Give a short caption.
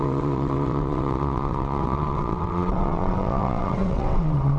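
Fiat 500 Turbo's turbocharged four-cylinder engine accelerating hard through the gears. Its pitch climbs steadily, drops at each upshift and climbs again. This alternates with stretches of loud wind and road rush on the outside-mounted camera.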